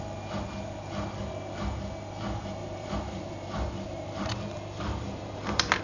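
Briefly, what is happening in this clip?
Gorenje WA65205 front-loading washing machine turning its drum with a king size duvet inside.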